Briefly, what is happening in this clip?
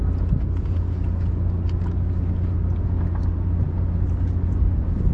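Wind buffeting the microphone over a steady, even low mechanical drone.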